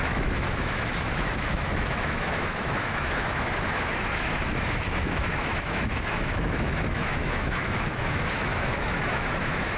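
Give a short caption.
Typhoon wind and driving rain: a loud, steady rush with a rough low rumble beneath it.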